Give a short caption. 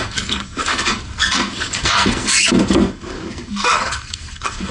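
Rubber snowmobile track being pushed and dragged onto the sled's chassis by hand: irregular scuffs, rubs and knocks of the track against the metal.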